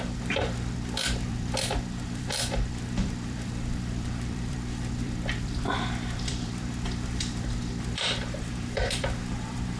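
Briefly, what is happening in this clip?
Scattered light clicks and taps, about a dozen spaced unevenly.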